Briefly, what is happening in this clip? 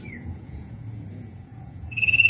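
Common iora singing.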